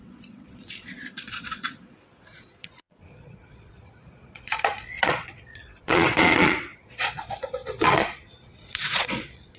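A metal knife scraping faintly around the inside of an aluminium cake tin holding a steamed colostrum milk pudding, then a run of sharp knocks and clatters as the tin is turned over onto a plastic plate to unmould it, loudest about six and a half seconds in.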